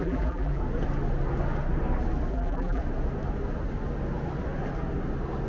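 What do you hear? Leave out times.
Urban street ambience in a narrow alley.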